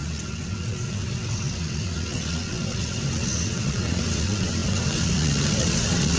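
A motor vehicle's engine running steadily, its hum growing gradually louder.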